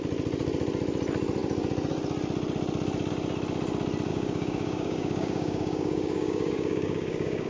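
A small engine running steadily with a fast, even beat, fading slightly near the end.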